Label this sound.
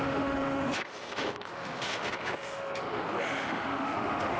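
diesel engine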